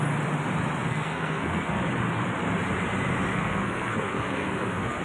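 Steady road traffic noise as a Suroboyo Bus city bus drives past close by among cars and motorbikes, with a low engine hum early on.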